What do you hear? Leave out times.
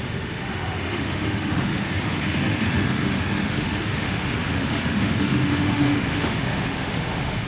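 Heritage passenger train's carriages rolling past on steel wheels.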